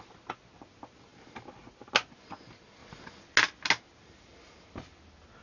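Small clear plastic tub and its snap-on lid handled on a tabletop: scattered sharp plastic clicks and taps, with three loud ones close together about three to three and a half seconds in.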